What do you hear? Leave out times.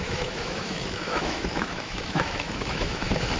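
Commencal Meta V4.2 mountain bike descending a rough dirt trail: tyres rolling over dirt with many short knocks and rattles from the bike over bumps, and wind buffeting the microphone.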